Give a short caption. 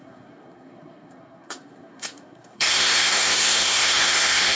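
Hand hacksaw cutting a steel bar.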